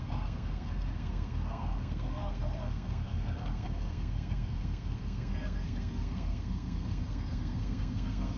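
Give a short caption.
Several classic and sports cars' engines running at low revs as they pull away.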